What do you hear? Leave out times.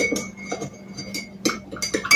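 A spoon stirring briskly in a ceramic mug, clinking rapidly and steadily against its sides so that the mug rings faintly.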